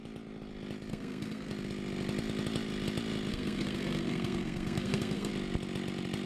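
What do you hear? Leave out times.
Ported Husqvarna 365 X-Torq two-stroke chainsaw running at full throttle while bucking a log. The engine pitch dips each time the chain bites under load and climbs again as it frees, with stretches of lower, rougher running while buried in the cut.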